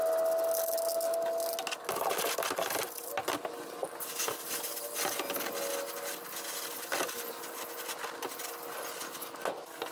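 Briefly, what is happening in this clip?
Hands scrubbing a Stihl FS38 string trimmer with a brush in a plastic tub of degreaser foam: irregular knocks and clatters as the trimmer's plastic housing, shaft and loop handle bump against the tub, with stretches of brush scrubbing. A faint steady hum lies underneath.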